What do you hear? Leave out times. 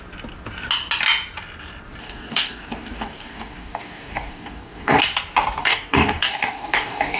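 A manual caulking gun clicking and knocking in irregular clusters as it is squeezed and worked along the joint between glass tile and granite countertop.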